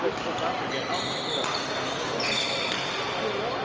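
Badminton rally on an indoor court: sharp knocks of rackets hitting the shuttlecock and high squeaks of shoes on the court floor, several times. Underneath is a steady hubbub of voices and play echoing around a large hall.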